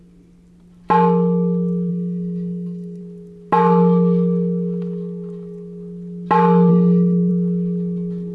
hoscheid, sound object, forest gong - hoscheid, sound object, forestgong
At the Hoscheid Klangwanderweg - sentier sonore, deep in the forest you can find this sound object by Michael Bradke entitled Wald Orgel.
Its a steel tube hanging between two trees, that can be played with a wooden panel.
Hoscheid, Klangobjekt, Waldgong
Auf dem Klangwanderweg von Hoscheid. Tief im Wald ist dieses Klangobjekt von Michael Bradke mit dem Titel Waldgong zu finden. Es ist eine gestimmte Stahlröhre, die zwischen zwei Bäumen hängt und mit einem hölzernen Stock gespielt wird.
Mehr Informationen über den Klangwanderweg von Hoscheid finden Sie unter:
Hoscheid, élément sonore, gong sylvestre
Cet objet de Michael Bradke intitulé le Gong Sylvestre se trouve sur le Sentier Sonore de Hoscheid, profondément enfoncé dans la forêt. Il se présente sous la forme d’un tube suspendu entre deux arbres que l’on fait sonner à l’aide d’un morceau de bois.
Informations supplémentaires sur le Sentier Sonore de Hoscheid disponibles ici :
Hoscheid, Luxembourg